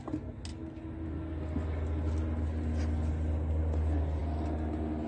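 Engine of a nearby vehicle running with a steady low hum, growing louder over a couple of seconds and then easing off. A few light metal clicks come from the cylinder head and valve gear being handled.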